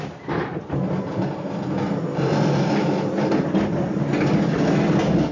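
A table being dragged: a loud, continuous scraping rattle lasting several seconds.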